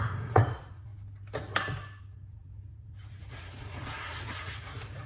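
A few light clicks and knocks of kitchenware, then a kitchen tap running, starting a little past halfway.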